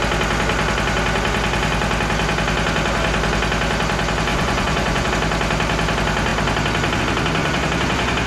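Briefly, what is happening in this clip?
Compact tractor's engine running steadily, driving a tractor-mounted HTP plunger sprayer pump that is spraying, with a rapid, even knocking beat.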